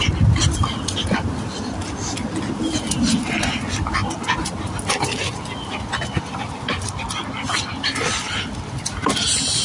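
Pitbull and Malinois puppies playing, with soft dog noises and scattered clicks and knocks. One sharp knock comes about eight and a half seconds in.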